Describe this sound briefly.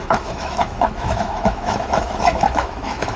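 Trading cards and packs being handled on a desk: irregular light clicks and taps.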